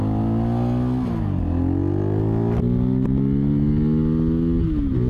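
Mutt DRK-01 250's single-cylinder engine pulling away under acceleration, its pitch climbing steadily and dropping twice as the rider shifts up a gear: about one and a half seconds in and again near the end.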